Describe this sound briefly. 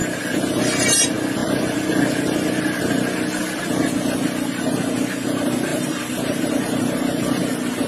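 Engine running steadily with a low, even drone.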